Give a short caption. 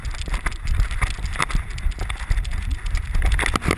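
Handling noise from a camera strapped to a Rhodesian ridgeback as it plays and runs in snow: constant knocking and low rumbling as its body jolts and rubs the housing.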